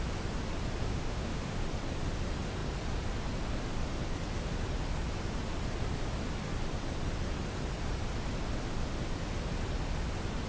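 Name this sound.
noise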